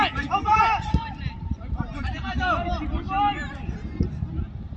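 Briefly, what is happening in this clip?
Players and spectators at a football match shouting and calling out in raised, high-pitched voices, with a few sharp thuds of feet on the ball over the pitch noise.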